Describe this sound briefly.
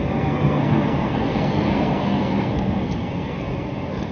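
Steady city street noise with a low traffic hum and a few faint small ticks.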